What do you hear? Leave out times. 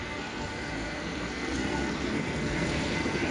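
Merseyrail electric multiple unit pulling out of an underground station and picking up speed.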